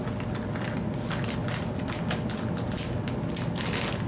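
Crinkling and rustling of packaging, plastic bait bags and packing paper, as hands rummage in a cardboard box. The crackles come irregularly and grow busier toward the end, closing with one sharper crackle.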